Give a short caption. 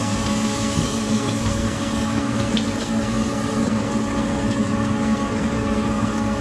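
Stir-frying in a wok over a gas burner.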